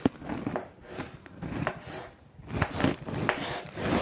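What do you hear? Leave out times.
Chalk scraping and tapping on a blackboard as a letter is written and a box drawn around it, in short strokes with brief pauses between them.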